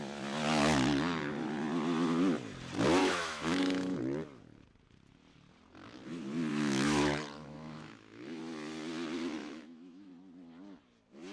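Four-stroke motocross bike engine revved hard and let off again and again, its pitch rising and falling with the throttle, in about five loud spells a second or two long with quieter dips between.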